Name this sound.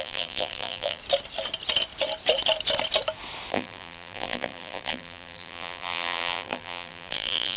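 pouring water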